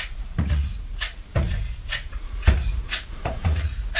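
Caulking gun being pumped: a sharp click about twice a second as the trigger is squeezed to push out silicone, some clicks with a soft low thump.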